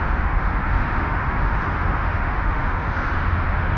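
Steady wind noise on the microphone, with a low buffeting rumble.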